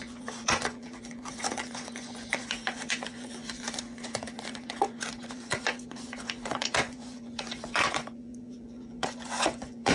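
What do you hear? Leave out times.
Clear plastic blister packaging crinkling and clicking in irregular snaps as small plastic figure pieces are pried out of the tray and handled, over a steady low hum.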